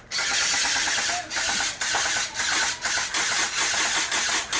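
Airsoft rifles firing on full auto at close range, a fast mechanical rattle that comes in several bursts with short breaks.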